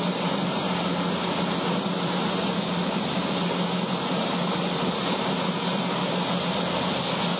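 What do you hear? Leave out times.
Kubota combine harvester running with a steady drone as it cuts through standing maize stalks.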